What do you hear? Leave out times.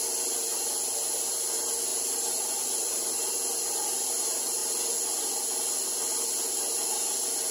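Electric stand mixer running steadily, its dough hook kneading a soft, still-loose bread dough in a metal bowl.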